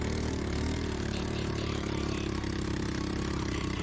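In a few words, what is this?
ATV engine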